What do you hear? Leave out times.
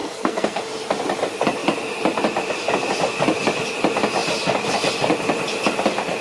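Seibu 001 series "Laview" limited express electric train passing through at speed, its wheels clicking rapidly over the rail joints.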